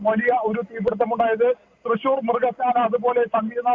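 Speech only: a man reporting in Malayalam over a telephone line, with the thin, narrow sound of a phone call.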